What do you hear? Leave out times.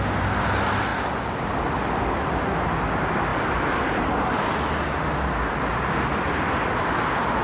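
Road traffic with Alexander Dennis Enviro 200 single-deck buses' diesel engines running as they pull away, pass close by and approach.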